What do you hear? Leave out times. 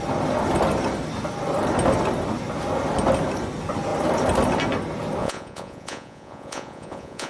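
Automatic welded wire mesh machine running.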